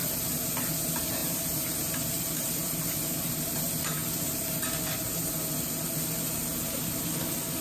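Sliced onions and chopped sirloin patties sizzling in a stainless steel frying pan. A metal spatula clicks and scrapes against the pan a few times as the onions are stirred, over a steady low hum.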